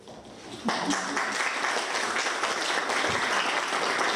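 Audience applauding, breaking out about a second in and then holding steady.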